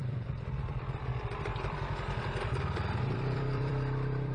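Side-by-side UTV engine running over a rough, leaf-covered dirt trail, its sound choppy with rattling and clatter over the bumps, then rising quickly to a steady drone about three seconds in as it picks up speed.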